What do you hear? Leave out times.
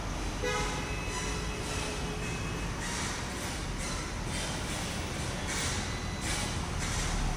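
Road traffic running past on the highway.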